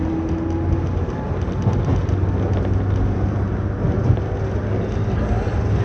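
Running sound inside a 105 series electric train carriage, with its MT55A traction motors under the car. A faint rising motor whine fades about a second in, leaving a steady wheel-on-rail rumble with a few clicks over the rail joints about one and a half to two and a half seconds in.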